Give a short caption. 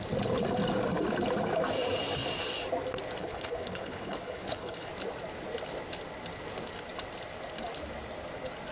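Scuba diver breathing through a regulator underwater.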